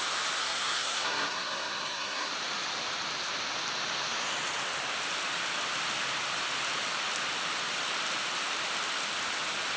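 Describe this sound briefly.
Heavy downpour.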